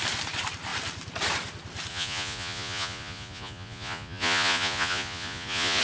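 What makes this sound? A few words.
leaves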